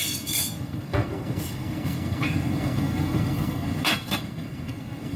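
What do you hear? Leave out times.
Aluminium pot lid clanking against a large aluminium stockpot as it is handled and set on, covering the rice to finish cooking: a series of sharp metal clinks at irregular intervals. Underneath is a steady low rumble from the gas stove.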